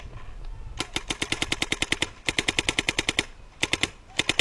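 Electropneumatic paintball marker, a Planet Eclipse Etek5, firing fast strings of shots at well over ten a second: one long string of about two and a half seconds, then two short strings near the end.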